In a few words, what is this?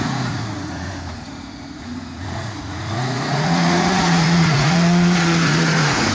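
off-road vehicle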